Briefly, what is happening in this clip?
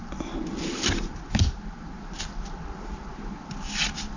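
1991 Pacific football cards being flipped through one at a time in the hand: soft sliding swishes of card on card.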